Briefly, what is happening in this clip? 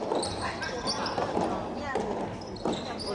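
Soft tennis rally on a wooden gym floor: the rubber ball struck by rackets and bouncing, with shouted voices.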